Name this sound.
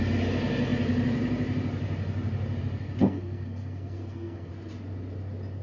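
rumble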